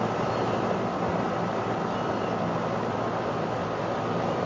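A loud, steady whooshing hum with faint steady tones running through it, like a machine or fan running.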